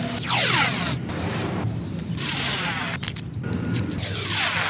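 Blue masking tape being pulled off its roll in several long rasping rips, with short pauses between them.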